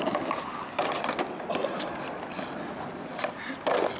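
Skateboard wheels rolling over smooth concrete, with scattered clicks and knocks from the board and a louder clack near the end.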